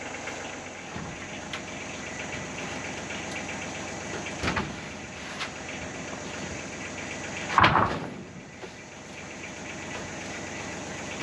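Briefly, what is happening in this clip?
Freshly sawn beech boards knocking and clattering as they are set down on a stickered drying stack: about eight separate knocks.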